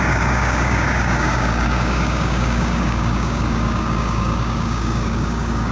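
Large diesel engine running steadily at a constant speed, growing slowly fainter.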